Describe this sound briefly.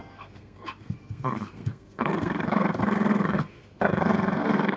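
Small Pomeranian-type dog growling in play with a toy in its mouth.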